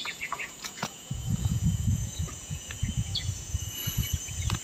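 Outdoor ambience: a bird's quick run of short chirps at the start over a steady high insect drone, then a low rumble from about a second in until near the end, with a few sharp clicks.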